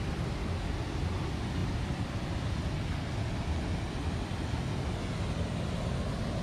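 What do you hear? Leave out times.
Waterfall pouring into a pool, a loud steady rush of falling water heard from the water's surface.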